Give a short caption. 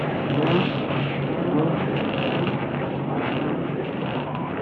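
A motor engine running.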